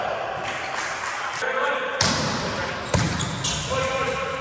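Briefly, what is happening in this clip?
Indoor volleyball being played in a large, echoing gym: sharp hits of hands on the ball and the ball striking the floor, mixed with players' shouts and chatter.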